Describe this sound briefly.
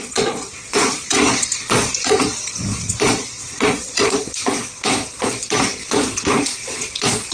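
A metal ladle scraping and clacking against a metal kadai as it stirs dried red chillies and curry leaves frying in hot oil.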